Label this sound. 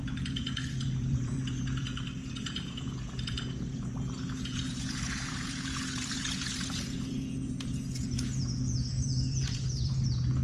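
birds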